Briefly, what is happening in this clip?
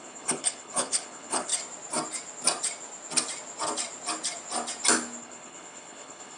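Large steel tailor's shears cutting through fabric: a long run of quick, crisp snips as the blades close again and again along the cutting line, stopping after about three-quarters of the time.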